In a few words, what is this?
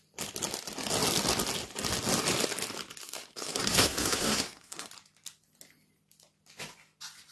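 plastic bag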